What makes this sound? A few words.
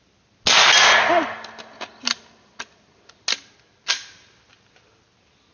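rifle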